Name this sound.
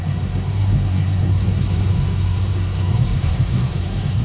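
car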